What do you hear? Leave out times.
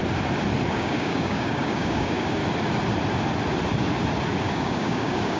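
Muddy floodwater rushing through rocky rapids in a swollen river: a steady, loud roar of churning water.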